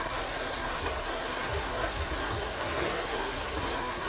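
Horizontal metal-cutting bandsaw running, its blade cutting through metal exhaust tubing. The cut makes a steady, even grinding hiss over the motor's low hum, with uneven low knocks underneath.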